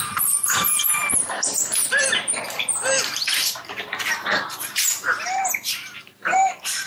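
Baby long-tailed macaque crying: short, arching squeaks through the second half and a longer held whine near the end. Small birds chirp high above it, with scattered light clicks.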